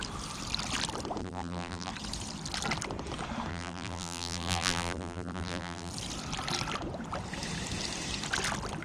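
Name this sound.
oar strokes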